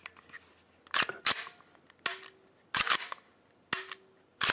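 A series of about seven sharp clicks and snaps at uneven intervals, a few followed by a brief ring, from small parts being handled.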